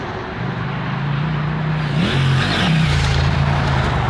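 Husqvarna Norden 901's 889 cc two-cylinder engine pulling as the motorcycle rides past. Its pitch rises just after two seconds in, dips briefly, then climbs again, and it is loudest about three seconds in as the bike passes close.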